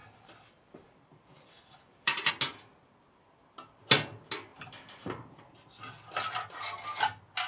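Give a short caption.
Sheet-metal parts of a Suburban RV furnace's blower housing clinking and clattering as they are handled and taken apart, in four short spells of rattling with quiet gaps between.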